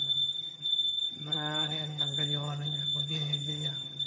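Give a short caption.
Notifier NFS-3030 fire alarm control panel's built-in sounder beeping at a high pitch in an even, repeating pulse, the panel's signal of a trouble condition, with voices talking over it.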